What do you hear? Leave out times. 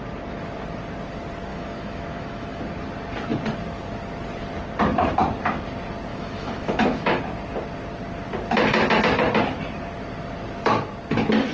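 Irregular knocks, clicks and clatters from handling a front-loading washing machine: loading the drum and working the detergent drawer, with two brief rushing noises. A faint steady hum runs underneath.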